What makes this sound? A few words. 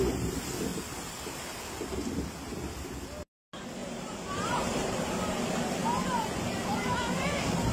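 log flume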